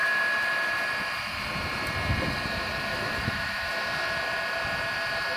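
DJI Phantom 2 quadcopter's motors and propellers running at a hover: a steady whine of several overlapping tones, with two brief low rumbles of air on the microphone a little over two seconds in and again about a second later.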